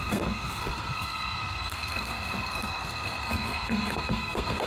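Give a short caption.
Knife and fork cutting roast lamb in a cast iron Dutch oven: scattered clinks and scrapes of steel against the pot.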